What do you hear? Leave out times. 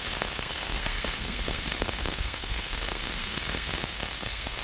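Pork belly steadily sizzling and spitting in its fat on a cast-iron cauldron-lid griddle.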